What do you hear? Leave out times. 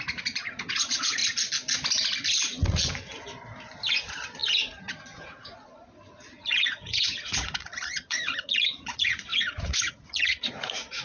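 Budgerigars chattering: rapid high chirps and squawks in bursts.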